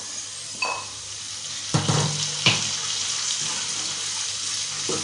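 A covered pan of black chickpeas sizzling steadily once its lid is lifted off, with two knocks as the lid is set down about one and a half seconds in, then a spatula stirring through the chickpeas.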